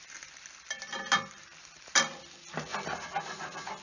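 Pasta and tomato sauce sizzling in a skillet on the stove, with a few sharp knocks against the pan, the loudest about two seconds in, and a rougher stretch of stirring noise near the end.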